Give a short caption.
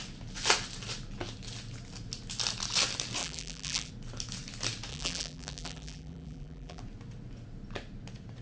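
Foil hockey card pack wrappers being torn open and crinkled, with cards being handled.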